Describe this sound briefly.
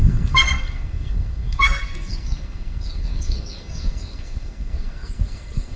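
Wild crow giving a dog-like 'wan wan wan' bark.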